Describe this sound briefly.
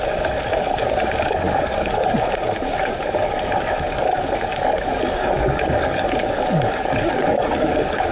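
Sea water sloshing and gurgling around a camera held at the surface.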